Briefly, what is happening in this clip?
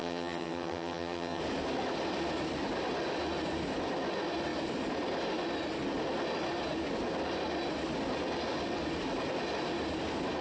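Tank cars of a freight oil train rolling past at speed: a steady rumble of steel wheels on rail, with a clickety-clack over the rail joints.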